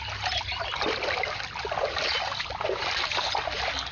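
Shallow river water splashing and sloshing as a person scoops it with a cloth and net and wades through it: a run of irregular splashes, the loudest right at the start.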